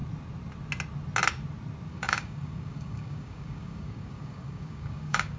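A few light, sharp taps, most likely a screwdriver handle rapping the altimeter case to settle the pointer before a scale-error reading, two close together about a second in and one more near the end. Under them runs a steady low hum from the pitot-static test bench.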